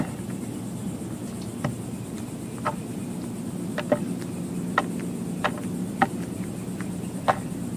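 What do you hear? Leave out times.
Crow pecking cat-food kibbles off a wooden platform feeder.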